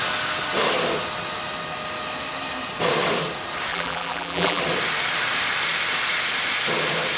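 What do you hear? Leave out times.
Steam locomotive hissing steam steadily.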